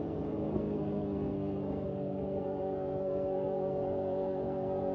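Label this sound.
motorcycle engine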